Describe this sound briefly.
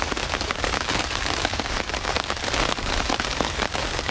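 Steady rain falling, with countless individual drops striking close by.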